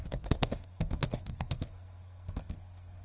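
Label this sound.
clicking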